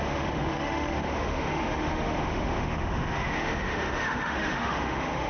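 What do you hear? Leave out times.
Racing kart engine at race pace, heard close up from the kart itself, its pitch repeatedly rising and falling as the driver accelerates and lifts through the corners.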